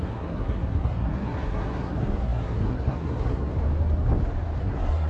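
Surf washing onto a beach, a steady rush of waves, with wind buffeting the microphone in a low rumble.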